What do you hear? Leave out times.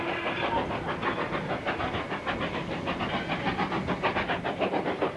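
Steam locomotive hauling vintage coaches away, working with a rapid run of exhaust beats and rail-and-coach rattle. It grows fainter as it recedes.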